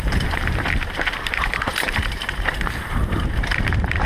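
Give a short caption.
Wind buffeting the GoPro's microphone as a mountain bike descends loose rocky singletrack, with the continuous clatter and knocks of the bike rattling over stones and tyres crunching on gravel.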